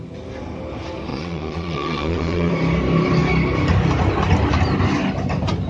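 A motor vehicle passing by: its engine swells over a few seconds and eases off near the end.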